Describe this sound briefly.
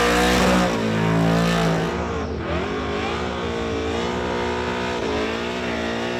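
Several burnout cars in turn, engines revving hard with pitch repeatedly climbing and dropping as the drivers work the throttle, over the hiss of tyres spinning on the pad.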